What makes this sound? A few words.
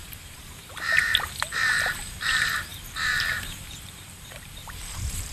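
animal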